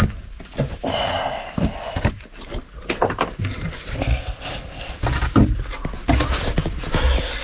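Someone climbing up a rock-lined mine chute: irregular knocks, thumps and scrapes of boots and hands on rock and old timber.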